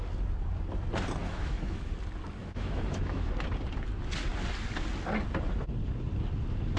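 Wind buffeting the microphone over the outboard motor of a small boat under way. A few short sharp knocks and splashes cut through as baited crab pots are handled and thrown over the side.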